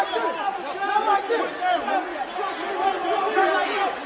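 Several men shouting and talking over one another at once, no single voice standing out.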